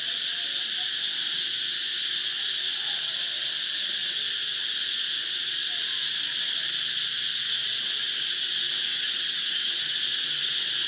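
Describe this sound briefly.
A steady high-pitched hiss, unchanging throughout, with faint distant voices now and then.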